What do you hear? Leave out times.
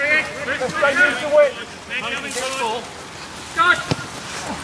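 Men's voices shouting and calling across a football pitch during play.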